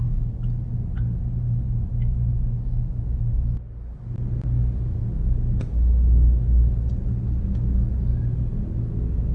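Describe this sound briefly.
Tap water running into a stainless steel sink and splashing over hands rinsing a small fish, over a steady low hum.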